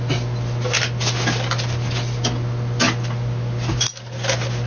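Small metal clinks and clicks of a wrench being worked on a brake bleeder screw behind a car's front wheel, over a steady low hum.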